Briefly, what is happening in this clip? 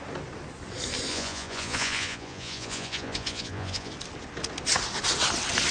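Soft rustling with scattered light clicks, in two spells.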